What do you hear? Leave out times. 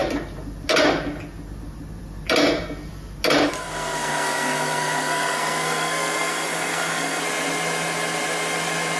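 Angle grinder cutting a steel bar clamped in a bench vice.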